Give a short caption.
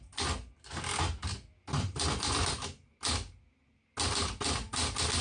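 1967 Facit 1620 manual typewriter being typed on: rapid runs of sharp key and typebar strikes in uneven bursts, with short pauses between words and lines.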